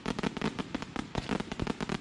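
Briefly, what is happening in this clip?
Fireworks fired at close range from ground racks of mortar tubes in a finale barrage.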